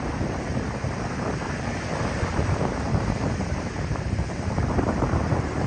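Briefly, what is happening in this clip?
Gulf of Mexico surf breaking and washing up the beach in a continuous rushing wash.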